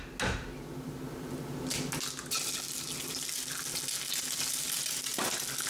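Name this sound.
frying eggs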